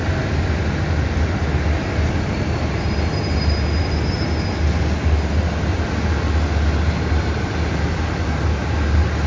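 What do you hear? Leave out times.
Diesel train standing at the platform with its engine idling: a steady low rumble that hardly changes.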